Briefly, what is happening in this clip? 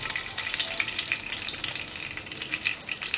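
Melted ghee heating in a pan and sizzling faintly, with a fine, irregular crackle.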